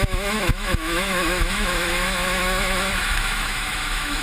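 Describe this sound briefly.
Yamaha YZ85 two-stroke single-cylinder engine racing at high revs from on board the bike.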